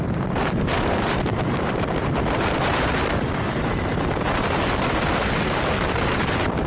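Loud, steady wind rushing over the microphone on a moving motorcycle, with road and engine noise underneath.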